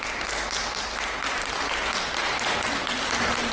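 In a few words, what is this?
applause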